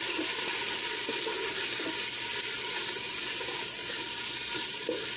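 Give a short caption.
Frozen mixed vegetables sizzling in oil with sautéed onion and garlic in a stainless steel pot, stirred and scraped around the bottom with a spoon.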